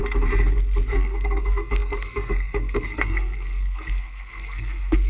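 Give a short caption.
Water rushing and splashing past the bow of a sailboat running under spinnaker, with wind buffeting the microphone as a constant deep rumble. The rush swells and fades with the waves, with a few sharp knocks.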